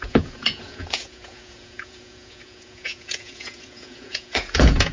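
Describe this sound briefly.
Blue painter's tape being pulled, torn and rubbed down by hand over a pistol mold: scattered crinkles, rustles and light knocks.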